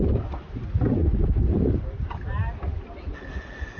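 Wind rumbling on the phone's microphone, loudest in the first two seconds, with brief voices in the background. A thin steady high tone starts about three seconds in.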